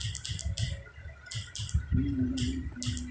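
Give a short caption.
Siamese mother cat licking her newborn kitten.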